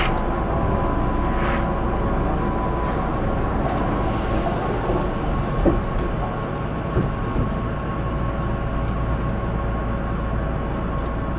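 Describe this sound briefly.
Keihan 8000 series electric train with a steady hum of on-board equipment and a few short knocks.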